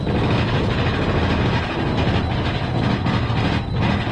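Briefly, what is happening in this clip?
Big Thunder Mountain mine-train roller coaster cars running on their steel track, heard from on board as a steady, loud rumble and rattle.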